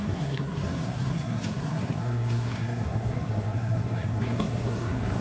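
Steady low drone inside the cabin of a Boeing 787-8 airliner during pushback, with a few even hums above it.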